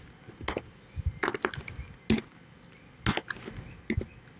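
Computer keyboard typing: about ten irregular keystrokes, the sharpest one right at the start.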